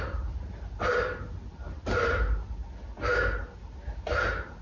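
A woman's short, forceful exhalations, five in all about a second apart, one with each lift of an abdominal curl-up: breathing out under the effort of the rep.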